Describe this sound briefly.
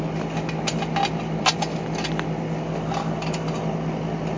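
A steady machine hum runs throughout, with scattered light clicks and taps as concrete anchors are handled and fitted through the mounting holes of a stainless steel dog waterer.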